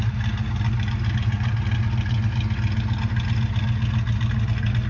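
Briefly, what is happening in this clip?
1966 Chevrolet Impala's engine idling steadily with a deep exhaust note.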